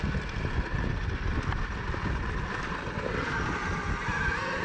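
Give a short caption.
2023 KTM Freeride E-XC electric dirt bike ridden over a bumpy dirt trail: a steady rumble and rattle of chassis, chain and tyres over rough ground, with many small knocks.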